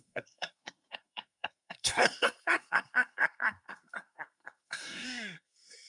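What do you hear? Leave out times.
Two men laughing hard.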